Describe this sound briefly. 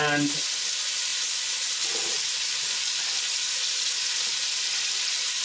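Cubed pork shoulder sizzling in hot olive oil in a stainless steel pan on high heat, an even, steady hiss: the meat is being seared to seal it.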